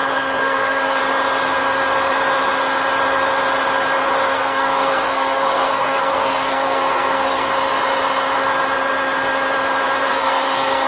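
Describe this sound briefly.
Handheld electric heat gun running steadily, its fan blowing hot air with a steady hum over a rush of air, used to dry paper freshly coated with cyanotype sensitizer.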